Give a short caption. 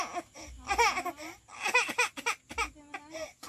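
A young child laughing and babbling in short high-pitched peals.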